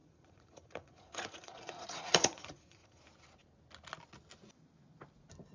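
A small paperboard box being handled and its top flap pulled open: a run of crisp clicks and papery rustles, loudest about two seconds in, followed by a few scattered taps.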